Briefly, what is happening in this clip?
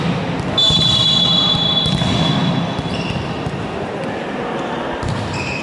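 Basketball bouncing on the court during a game, irregular sharp thuds over a steady background hum.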